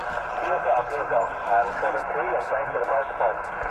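Amateur HF transceiver speaker receiving a weak voice on single sideband, the words faint under steady band static and thin and tinny, with nothing above a narrow voice band.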